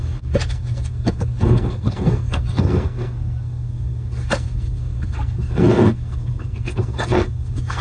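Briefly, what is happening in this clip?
Slime being stirred and kneaded by hand in a bowl: scattered scraping and sticky clicking noises, with a few louder brief squishes, over a steady low hum.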